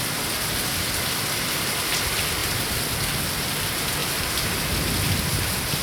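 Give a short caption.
Heavy rain falling in a steady hiss.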